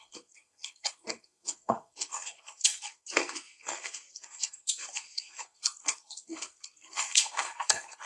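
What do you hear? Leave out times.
Table eating sounds: metal chopsticks clicking and scraping against ceramic bowls and plates in irregular short clatters, with chewing of kimchi and crunchy side dishes.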